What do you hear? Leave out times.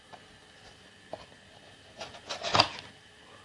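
Anti-static plastic bag around a graphics card crinkling as it is handled, with scattered rustles and taps of box packaging.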